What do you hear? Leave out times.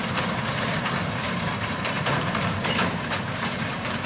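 Tractor-mounted reaper cutting wheat: the tractor engine running under a steady hiss and fine clatter of the cutter bar and cut stalks.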